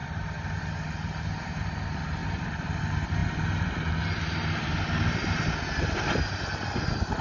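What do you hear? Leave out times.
Engine of farm machinery running steadily in a rice field.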